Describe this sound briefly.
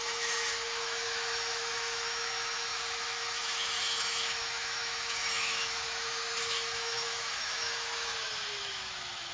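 Handheld electric angle grinder running steadily with a constant whine.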